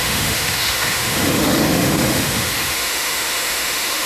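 A low, muffled rumble that builds about a second in and fades out by about three seconds, over a faint steady hiss.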